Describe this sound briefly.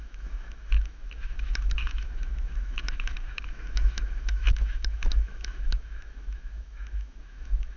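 Wind buffeting a mounted action camera's microphone during a downhill run through deep powder snow, a heavy rumble that swells and eases, with the hiss of snow under the rider and frequent small clicks and knocks.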